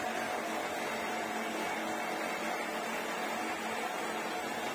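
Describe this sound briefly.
Hydraulic rock drills of a tunnel drill jumbo boring blast holes into the rock face, a steady loud machine noise that holds without a break.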